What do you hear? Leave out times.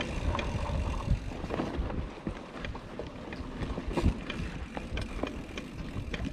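Hardtail mountain bike ridden along a dirt trail: tyre rumble and wind buffeting the camera microphone, with rattles and clicks from the bike over rough ground, swelling in louder surges.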